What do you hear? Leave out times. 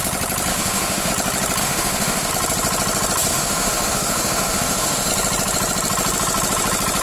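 Freshly serviced single-cylinder horizontal diesel engine running steadily and loudly at a constant speed.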